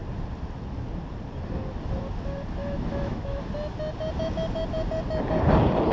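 Wind rushing over the microphone of a paraglider in flight. From about one and a half seconds in, a variometer beeps: short tones, a few a second, creeping up in pitch and coming faster, the sign that the glider is climbing in lift. Near the end the wind noise grows louder.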